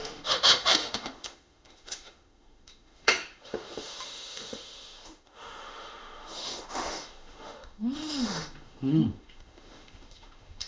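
Eating sounds from a noodle mukbang: Chapagetti black-bean noodles slurped, with chopsticks, a spoon and tongs clicking against glass bowls and a metal pan, and one sharp clink about three seconds in. A short rising-and-falling hum comes near the end.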